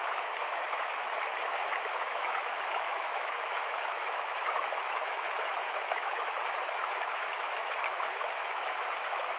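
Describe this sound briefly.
Shallow stream rushing and splashing over rocks in a steady, even flow.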